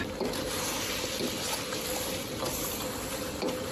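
Thick honey-soy glaze bubbling and sizzling in a hot wok as fried chicken legs are stirred through it, with a metal ladle knocking against the wok a few times.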